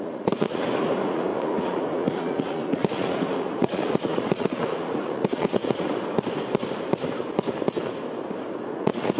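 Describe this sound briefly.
Fireworks display: a continuous barrage of bangs and crackling from bursting shells.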